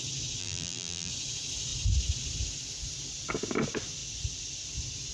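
Small wooden box parts being handled and fitted together: a dull thump about one and a half seconds in, then three quick sharp wooden clicks a little later. A steady insect chorus runs underneath.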